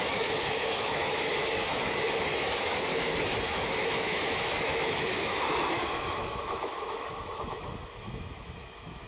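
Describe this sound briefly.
Indian Railways passenger coaches running past at speed close by.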